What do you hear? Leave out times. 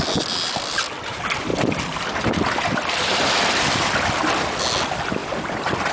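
Wind buffeting the microphone over the wash of the sea against a small boat.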